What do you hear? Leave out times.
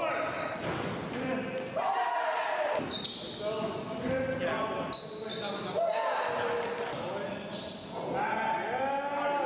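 Basketball game in a gym: a basketball bouncing on the hardwood floor, with players' voices echoing around the large hall.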